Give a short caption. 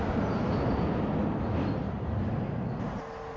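A heavy vehicle passing close by.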